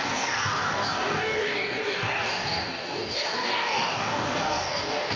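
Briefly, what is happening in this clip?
Live sound of a women's basketball game in a gym: a ball bouncing on the hardwood floor, shoes squeaking, and players and spectators calling out, all echoing in the hall.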